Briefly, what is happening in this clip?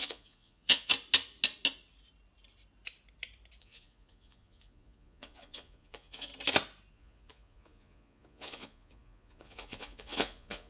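Hands handling a beechwood table easel box with a thin aluminium-lined drawer: scattered clicks, taps and light metallic rattles, some in quick clusters.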